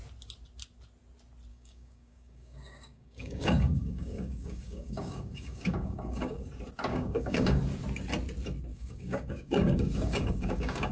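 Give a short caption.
Hand screwdriver turning screws into the sheet-metal mount of a new furnace draft inducer motor.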